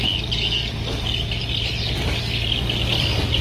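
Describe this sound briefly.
Dense, continuous high chirping of many birds over a steady low hum.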